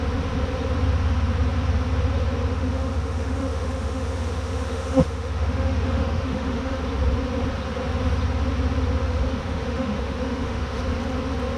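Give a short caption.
Dense, steady buzzing of a honeybee swarm of tens of thousands of bees close around the microphone, with single bees passing close now and then as short rises and falls in pitch.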